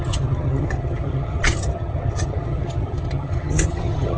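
Scattered sharp clicks and small ticks of a thin metal opening blade being worked in between the cracked screen and the frame of an iPhone 13 Pro to cut the screen adhesive. A low steady hum runs underneath.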